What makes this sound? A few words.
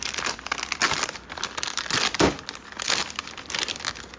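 crinkling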